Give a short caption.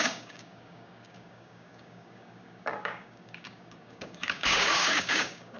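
A cordless power driver with a 9/16 socket on an extension spinning out the bolts that hold a pool pump motor to its seal plate, in several short, loud bursts. Small metallic clicks come between the bursts as the loosened steel bolts are handled.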